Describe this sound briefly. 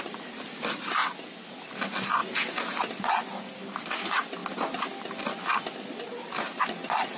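Kitchen knife slicing green chillies on a plastic cutting board.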